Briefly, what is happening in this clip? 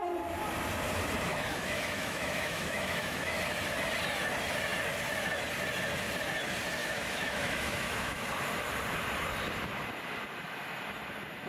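A train passing through at speed.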